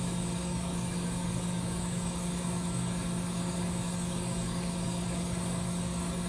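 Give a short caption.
SNK HPS-120B five-axis horizontal CNC profiler machining a long workpiece under flood coolant: a steady machine drone with a strong, even hum and a hiss of coolant spray that hold unchanged throughout.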